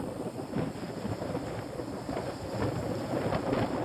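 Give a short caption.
Wind buffeting the microphone: a loud, uneven rushing noise that keeps rising and falling.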